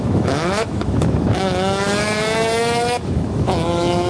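Mazda FD RX7's big single-turbo 13B rotary engine accelerating hard through the gears. The revs climb quickly, break off at a gear change about a second in, climb more slowly, break off again past the three-second mark and start climbing once more.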